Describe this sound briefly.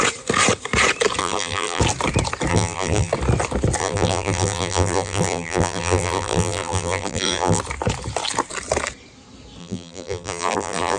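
Wooden spoon beating apricot purée and sugar in a plastic bowl.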